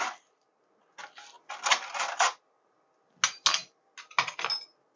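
Dishes and cutlery clattering and clinking in short separate bursts while crockery is washed up by hand, with a brief ringing clink near the end.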